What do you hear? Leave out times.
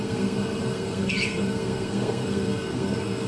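Oxy-acetylene torch flame hissing steadily while a bronze brazing rod is fed into the joint.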